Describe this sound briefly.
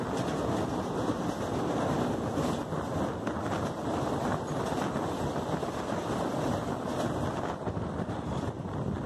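Passenger train running over a steel truss bridge, heard from an open coach door: a loud, steady rumble of wheels on the rails and girders, with wind buffeting the microphone.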